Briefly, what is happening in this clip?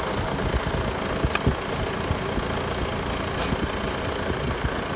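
VW 1.9 TDI (AFN) four-cylinder turbodiesel idling steadily with the usual diesel clatter.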